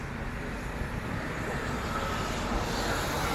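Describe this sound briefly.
A motor vehicle running close by, a steady engine rumble with road noise, growing gradually louder.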